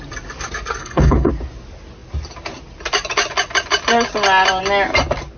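Stainless steel bowls and glassware stacked in a plastic dish crate being handled and shaken to test for rattling: one heavy knock about a second in, then a quick run of small clinks near the end. The dishes are separated by non-slip drawer liner, and only a few small items still rattle.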